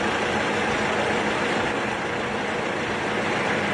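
A vehicle engine idling, a steady low hum over a constant street background.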